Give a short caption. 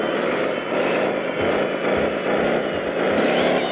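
Radio-controlled wheel loader's engine sound revving up and down several times as it manoeuvres, over a steady mechanical hum.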